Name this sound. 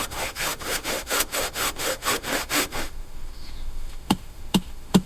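woodworking tools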